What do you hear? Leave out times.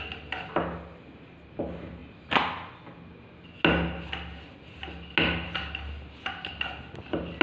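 A wooden rolling pin is pushed back and forth over thin paratha dough on a granite countertop. Each stroke gives a low rumble with sharp clicks and knocks.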